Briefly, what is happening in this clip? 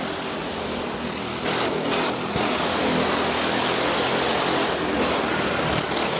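Motorcycle engine running at high revs as a rider circles the vertical wooden wall of a Wall of Death drome.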